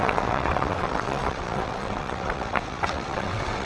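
Street ambience through a phone microphone: a steady low rumble of traffic, with wind buffeting the mic.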